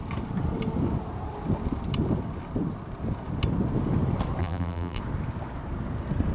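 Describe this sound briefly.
Wind buffeting the microphone of a bike-mounted GoPro Hero 2 while riding, with road rumble and light rattling clicks from the mount.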